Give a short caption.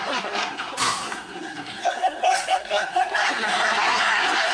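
Theatre audience laughing together.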